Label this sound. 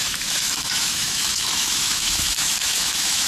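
raking grass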